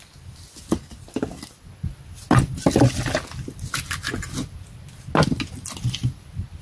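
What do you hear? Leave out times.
Split firewood logs being laid onto a woodpile, each landing with a sharp wooden knock on the logs beneath.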